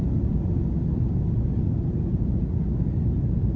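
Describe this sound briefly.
An Airbus A330-243's Rolls-Royce Trent 700 engines at takeoff thrust during the takeoff roll, heard inside the cabin: a loud, steady, deep rumble.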